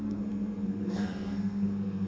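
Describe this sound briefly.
A motor running with a steady hum of several even tones.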